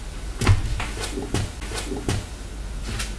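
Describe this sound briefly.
Footsteps on the floor, a run of irregular thuds and knocks, over a steady low hum from the electric standing desk's dual leg motors, with the recording amplified so the motor can be heard.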